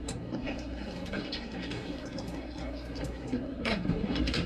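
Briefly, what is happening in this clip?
Plastic water jug and bottles being handled: scattered clicks, taps and knocks of lids and plastic.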